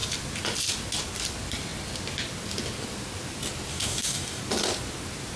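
Sparse light clicks and taps as a small plastic tub of glass confetti, very thin pieces of glass, is opened and handled by fingers, over a low steady room tone.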